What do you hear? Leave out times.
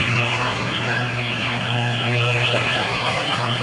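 Busy amusement-park din around a turning children's airplane ride: a steady low hum that drops out now and then, children's voices rising and falling, and a fast high warbling throughout.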